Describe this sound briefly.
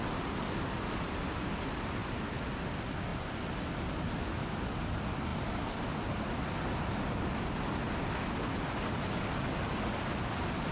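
Ocean surf breaking and washing up over the sand, a loud, steady rushing noise that does not let up.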